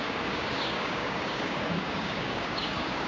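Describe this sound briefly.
City ambience: a steady hum of distant traffic, with birds chirping in short, high calls scattered throughout.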